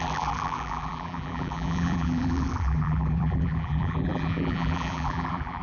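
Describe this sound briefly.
Road traffic: cars passing one after another, with tyre noise and a low rumble.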